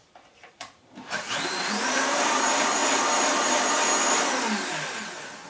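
Vitamix blender blending ground nuts, flaxseed and psyllium seed with water. After a couple of light clicks, the motor starts about a second in with a rising whine, runs steadily at full speed, then winds down near the end.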